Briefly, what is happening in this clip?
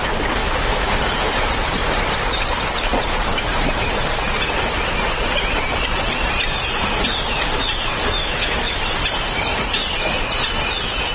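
Steady rushing of a shallow rocky stream, with birds chirping over it.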